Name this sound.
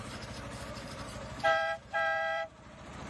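mini truck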